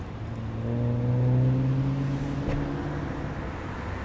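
A car's engine hum swells and fades over about three seconds as the car drives past, its pitch staying steady. A single short click comes near the end of it.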